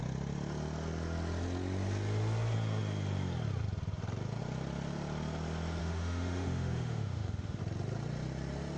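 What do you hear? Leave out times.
Honda Vario 110 FI scooter's single-cylinder fuel-injected engine running steadily, heard from close by.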